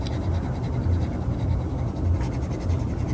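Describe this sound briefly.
A Mondo Llama colored pencil, unsharpened and straight out of the box, scratching faintly across coloring-book paper in repeated short shading strokes. The lead feels a little scratchy on the page.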